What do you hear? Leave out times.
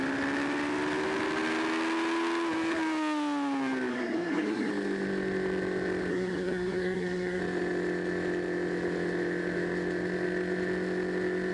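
Sport motorcycle engine running hard on a race track, heard from a camera mounted on the bike.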